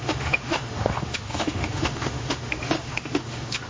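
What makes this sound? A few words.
eating noodles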